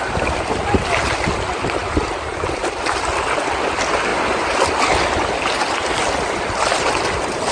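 Wind buffeting the microphone over the splash and wash of sea water, with no engine or voices.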